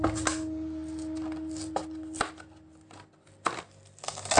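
Clear plastic blister of a die-cast toy car pack being pried and torn off its cardboard card: a run of crunchy cracks and crinkles, the sharpest near the end.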